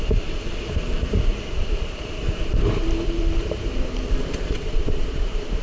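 Low rumble of air movement and handling on a handheld camera's microphone while walking, with irregular soft bumps and a steady faint high hiss underneath.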